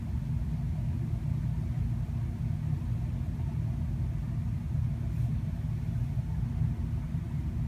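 A steady low background rumble with no clear events in it.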